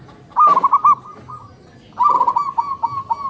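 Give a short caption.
Zebra doves (perkutut) cooing.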